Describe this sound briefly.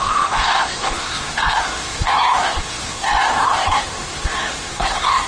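A flock of cranes calling in flight: many short, rolling bugling calls overlapping one after another, with no pause.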